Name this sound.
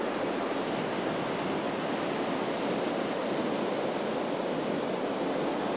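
surf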